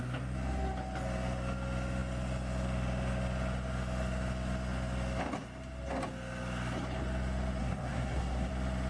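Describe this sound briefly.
John Deere 240 skid steer's 2.9-litre four-cylinder diesel running steadily as the machine drives and turns.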